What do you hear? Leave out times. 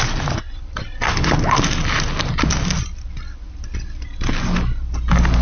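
Crinkling and rustling of a diamond painting canvas's plastic-filmed sheet as hands press and smooth it flat, in about four separate bursts.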